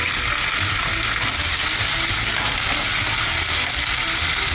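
Diced lamb sizzling and crackling steadily in hot butter in a frying pan as it starts to sear, with a metal spoon stirring and scraping the pieces around the pan.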